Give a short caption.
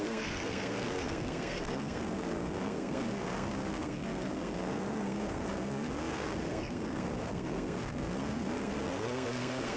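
Dirt bike engine running hard, its pitch rising and falling over and over as the throttle opens and closes, heard from a helmet-mounted camera over a constant rush of noise.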